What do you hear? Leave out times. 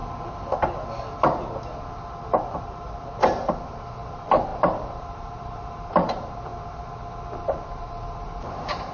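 Tool work under a lifted car: scattered metallic clicks and knocks as parts are handled.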